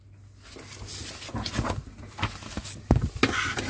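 Paper and cardboard being handled on a tabletop: rustling and light taps, with a sharper knock about three seconds in.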